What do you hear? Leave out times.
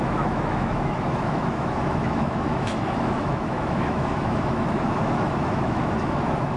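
Steady roar of a Boeing 777-300ER's passenger cabin in flight, engine and airflow noise at cruise.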